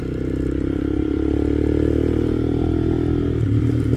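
Vento Screamer 250 motorcycle engine running steadily through a loud exhaust, its note turning more uneven near the end.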